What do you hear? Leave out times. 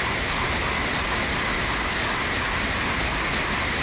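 N700S Shinkansen passing at high speed, about 258 km/h.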